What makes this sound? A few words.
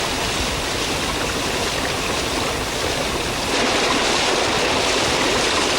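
running water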